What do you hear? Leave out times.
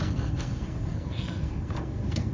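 Twigs of a small stick model being handled on a wooden worktable.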